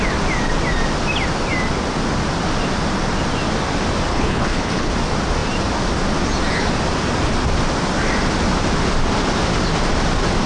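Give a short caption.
Wild turkeys gobbling: several short calls.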